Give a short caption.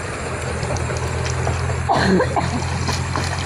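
Water splashing as people dive and swim in a shallow river.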